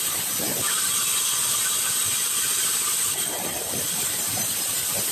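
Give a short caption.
Sawmill band saw running and cutting a wooden board lengthwise into a plank.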